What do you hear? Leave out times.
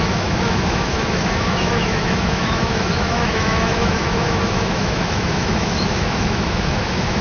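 Insects chirping steadily in the background.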